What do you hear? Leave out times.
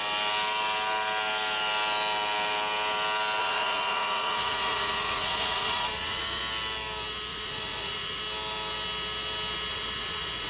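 Electric orbital pipe-cutting machine running on a large-diameter steel pipe: a steady buzzing motor whine that wavers slightly in pitch.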